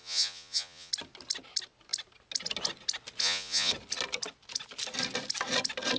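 Small dog pawing and digging at a gap between weathered wooden boardwalk planks, its claws clicking and scraping on the wood. Sharp separate clicks at first, turning into a dense run of scratching about two and a half seconds in.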